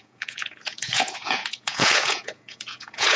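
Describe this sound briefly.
A trading-card pack wrapper being torn open and crinkled by hand, with the cards inside handled.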